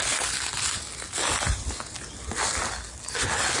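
Footsteps in dry fallen leaves and old grass on a forest floor, a rustling step about once a second.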